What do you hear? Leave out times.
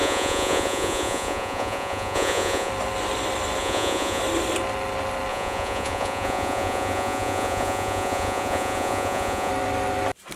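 Sieg C3 mini lathe running, its carbide insert turning down a steel tool post stud, with a steady motor whine over the cutting noise.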